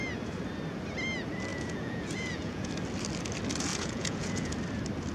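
Wind buffeting the microphone, with a bird giving short arched call notes several times in the first half. From about two and a half seconds in, a foil-lined plastic bag crinkles as it is handled.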